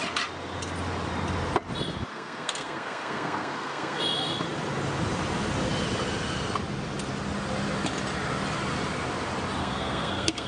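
Street traffic: a steady road noise of passing vehicles with a low engine hum, short horn toots around the middle and near the end, and a couple of sharp knocks.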